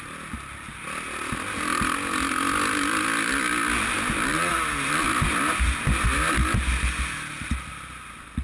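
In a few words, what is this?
dirt bike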